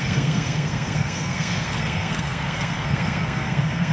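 Twin jet engines of a Blue Angels F/A-18 Hornet running steadily as it rolls along the runway: a steady rumble with a thin high whine over it.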